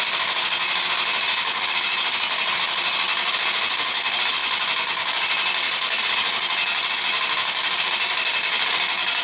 an old man rotating a big wheel that winds up a clock mechanism
Dubrovnik, Croatia